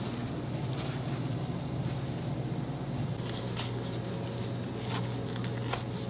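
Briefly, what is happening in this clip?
Stand mixer whisking liquid in a stainless steel bowl, its motor running with a steady whine.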